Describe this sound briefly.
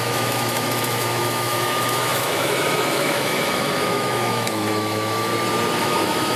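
1981 Kirby Heritage 1 upright vacuum cleaner running on carpet: a steady motor hum with a high whine held over it.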